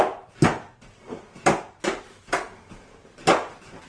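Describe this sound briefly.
A long-handled hoe pushed and pulled through sand-and-cement mud in a plastic mud tub.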